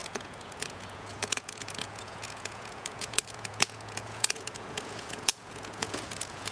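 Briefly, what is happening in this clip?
Wood fire crackling inside a Swedish torch log stove as the kindling catches.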